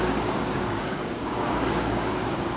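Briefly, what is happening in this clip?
Concept2 rowing machine's fan flywheel whooshing as a man rows.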